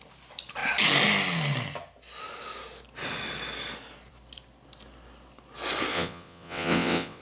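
Ramen noodles being slurped noisily from chopsticks, in several loud slurps about half a second to a second long, with chewing between.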